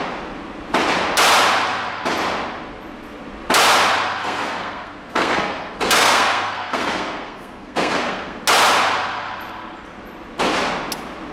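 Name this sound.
gunshot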